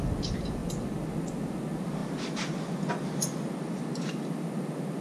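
A scattering of light metallic clicks and taps as the motorcycle shift shaft and its small parts are handled, over a steady low background noise.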